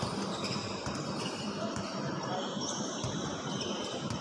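Basketball bouncing on a gym court floor, a few irregular thumps over a steady background hum of the hall.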